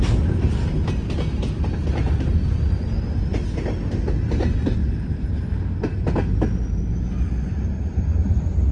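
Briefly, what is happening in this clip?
Freight train of covered hopper cars rolling past close by: a steady rumble with wheel clicks and a thin, high wheel squeal.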